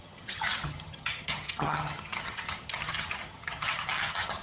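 Small clicks and rustles from handling a plastic drink bottle after drinking from it, with a louder rustle about two seconds in.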